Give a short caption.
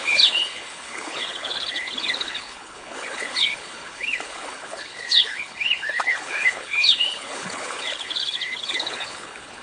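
Small birds chirping and twittering, many short high calls and quick trills repeating throughout over a soft background hiss.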